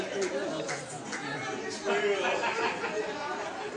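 Indistinct chatter: several voices talking over one another in a hall.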